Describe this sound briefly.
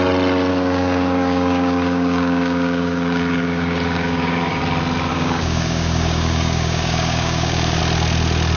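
Scottish Aviation Bulldog's four-cylinder piston engine and propeller running at steady power as the plane goes past.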